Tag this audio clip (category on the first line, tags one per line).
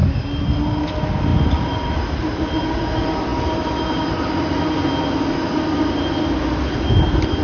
Sound effects > Vehicles
field-recording
tram
Tampere